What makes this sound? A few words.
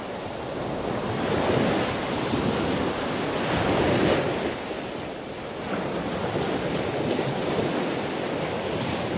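wind noise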